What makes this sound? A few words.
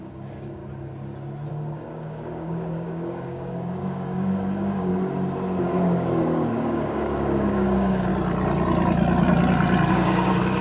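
car engine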